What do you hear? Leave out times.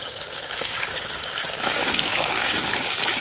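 Water pouring from a spout into a glass bowl of tomatoes and peppers and splashing over them as they are rinsed by hand.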